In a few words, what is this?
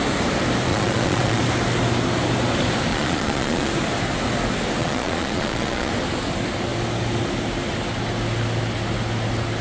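stream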